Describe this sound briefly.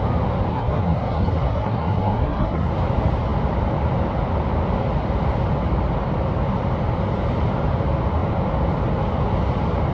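Sotetsu 20000 series electric train running at a steady speed through a tunnel, heard from the driver's cab: a constant rumble of wheels and running gear on the rails.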